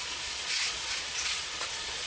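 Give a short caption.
Cubed chicken with sliced carrots, celery and onion sautéing in a stockpot while being seasoned: a steady low sizzle, broken by scattered clinks and knocks of a utensil against the pot.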